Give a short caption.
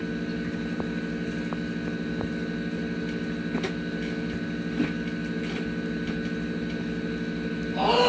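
Steady electrical hum with a few faint clicks.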